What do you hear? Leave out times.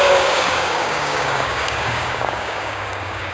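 A Volvo rally sedan's engine held at steady high revs as the car drifts across the ice.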